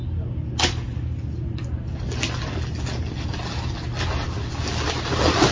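Plastic mailer bag and packaging crinkling and rustling as hands dig through it, getting busier over the last few seconds. There is one sharp tap about half a second in, over a faint steady low hum.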